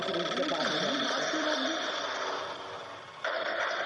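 Hindi film soundtrack playing: a man's voice over a steady hiss-like background, which fades a little, then jumps back louder near the end.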